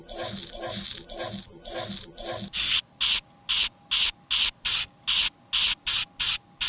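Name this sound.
powder scraping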